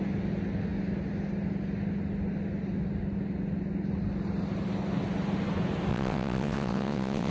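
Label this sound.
ocean waves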